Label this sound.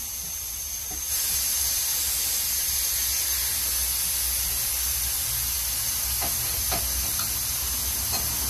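air leak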